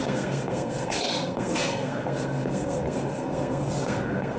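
Stylus tapping and sliding on a tablet's screen as a picture is dragged about in a drawing app: scattered light ticks and a few short soft strokes.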